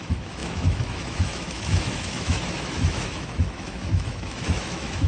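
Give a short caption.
Fast-flowing floodwater rushing, a steady noise with irregular low thumps.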